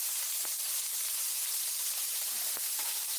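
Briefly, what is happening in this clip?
Hot oil sizzling steadily in a frying pan around freshly added carrot strips, garlic, red onion and chili, with an occasional light tick.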